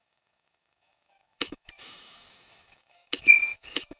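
A few sharp, isolated clicks on a mostly silent webinar audio line, each trailed by a faint fading hiss, with a brief high squeak among them near the end.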